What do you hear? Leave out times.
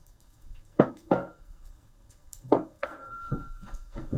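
A bowl being set down on a wooden table, with a series of irregular knocks and clunks of dish and spoon against the wood.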